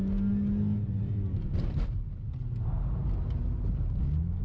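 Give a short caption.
Honda Civic's petrol engine heard from inside the cabin, revving up and dropping back over and over as the car accelerates hard and lifts off round a tight course. The engine pitch climbs in short rising sweeps about half a dozen times.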